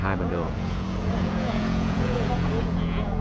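A motor vehicle engine running steadily with a low hum, with people talking in the background.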